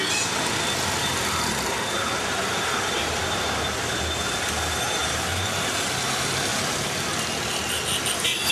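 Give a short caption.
Town traffic heard from a moving car.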